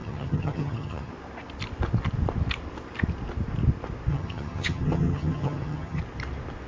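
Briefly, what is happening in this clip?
Close-up chewing of mouthfuls of kimchi and black-bean-sauce noodles, with sharp ticks of a metal fork against the dish scattered throughout.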